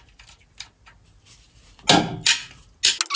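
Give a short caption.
Metal spanner clinking against the sump bolts under the engine: faint light ticks.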